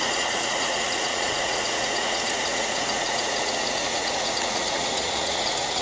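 Steady hiss of a gas blowtorch flame heating the copper bottom plate of a homemade Stirling engine, with a sharp click right at the start.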